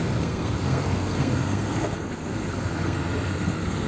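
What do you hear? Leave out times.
Diesel engine of a Hino light fuel tanker truck running steadily as the truck drives close by, a low hum under a constant rumbling noise.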